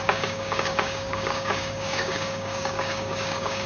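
Tissue rubbing back and forth over the thermal print head of a receipt printer as it is wiped clean of the dirt that makes prints fade: a quick run of faint scratchy ticks that thins out after about two seconds. A steady hum runs underneath.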